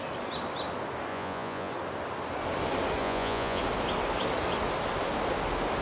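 Small birds chirping over a steady outdoor rush. About two and a half seconds in, the rush becomes brighter and fuller, like a shallow creek running, and the chirps carry on over it.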